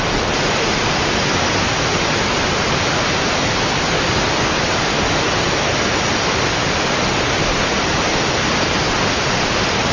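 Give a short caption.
Shallow river water rushing over rocks, a steady even noise with no pauses.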